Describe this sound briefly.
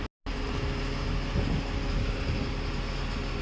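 Construction-site machinery running steadily.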